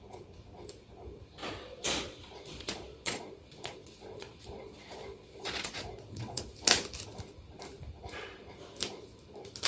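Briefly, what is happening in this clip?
Paper rustling and crinkling as sheets and cut-outs are handled, with scattered light clicks and taps at irregular intervals.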